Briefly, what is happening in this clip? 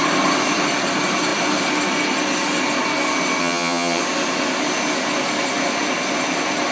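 Angeli AV-TZ vertical rotary coiler running, its rotating head winding thin wire into a coil with a steady mechanical noise made of many held tones.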